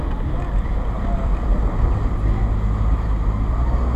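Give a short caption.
Vehicle engine running as it drives along a road, a low steady hum that shifts in pitch a few times, with road and wind noise and a couple of sharp knocks from bumps.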